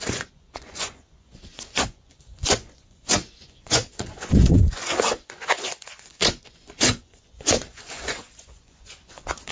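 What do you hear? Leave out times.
Hands squishing, folding and pressing glossy slime: a quick run of sticky pops and crackles.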